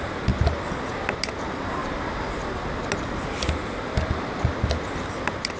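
Computer mouse clicking irregularly, a dozen or so sharp clicks mixed with soft low knocks, over a steady hiss.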